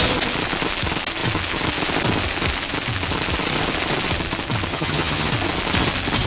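Fireworks going off in a dense, rapid barrage of bangs and crackles, close-packed like machine-gun fire and steady in loudness throughout.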